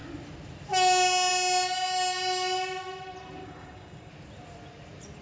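Horn of an approaching Indian Railways locomotive, sounding one long, steady blast. It starts suddenly about a second in, lasts about two and a half seconds, then fades out.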